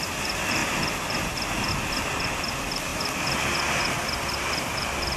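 Ground firework fountain ('Tom and Jerry' cracker) burning with a steady rushing hiss as it sprays red flame and sparks.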